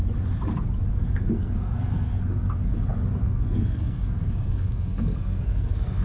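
Steady low rumble of wind and water around a small aluminium boat drifting on open water.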